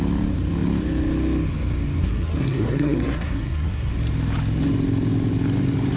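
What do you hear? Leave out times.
Adventure motorcycle engine running under way, its revs climbing and dropping again and again as the throttle is worked.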